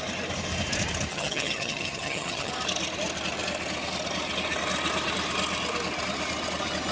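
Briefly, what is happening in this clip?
Bell 47 helicopter (the Batcopter) in low flight, its piston engine and rotor making a steady, continuous running noise with a pulsing low end.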